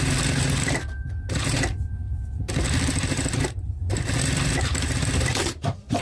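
Industrial lockstitch sewing machine stitching in stop-start runs of about a second each, with short pauses between runs and two quick bursts near the end.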